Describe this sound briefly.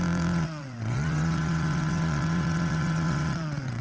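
Mitsubishi TB26 26cc two-stroke brush cutter engine revved up to high speed and held there.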